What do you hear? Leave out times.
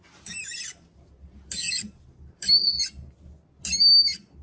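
Metal lathe drilling into a spinning brass cylinder with a large twist drill.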